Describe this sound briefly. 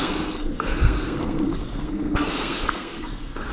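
Outdoor wind noise rumbling on the microphone, rising and falling in gusts.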